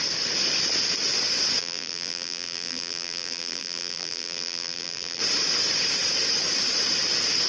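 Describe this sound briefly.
Water running and splashing steadily into a koi pond.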